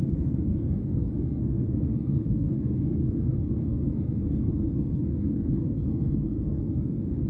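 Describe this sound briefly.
Jet airliner cabin noise in flight, heard from a window seat: a steady deep rumble from the engines and airflow, unchanging throughout.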